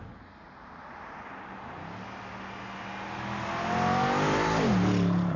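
BMW M850i Convertible's twin-turbo V8 accelerating as the car approaches, the engine note growing steadily louder and rising slightly in pitch, then dropping sharply in pitch as the car passes by near the end.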